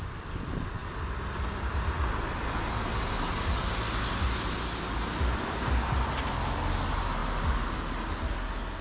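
A car driving past on the street, its tyre and engine noise swelling to a peak between about four and seven seconds in, then easing as another vehicle comes along. A low rumble runs underneath throughout.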